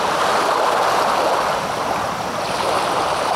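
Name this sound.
waves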